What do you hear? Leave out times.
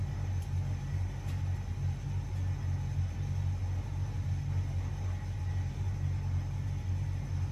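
Hotpoint Reversomatic 9327 vented tumble dryer running, its motor and drum giving a steady low hum.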